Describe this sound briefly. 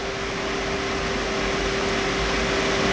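Steady background noise in a room: an even hiss over a low rumble, with a faint steady hum.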